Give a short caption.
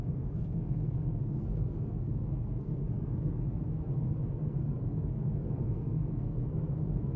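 Steady tyre and road rumble inside the cabin of a Lexus UX running on studded winter tyres, which the driver finds noisy, while the car picks up speed gently in town.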